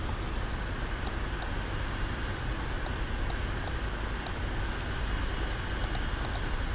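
Computer mouse button clicks, about ten short sharp clicks in small clusters and quick pairs, over a faint steady low hum.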